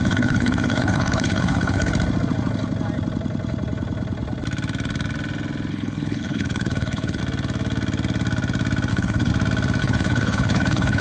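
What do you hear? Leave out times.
Single-cylinder diesel engine of a two-wheel walking tractor running under load as it hauls a trailer of rice sacks through deep mud.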